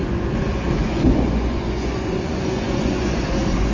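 Diesel engines running steadily: a city bus passing close and a backhoe loader at roadworks, with one thump a little over a second in.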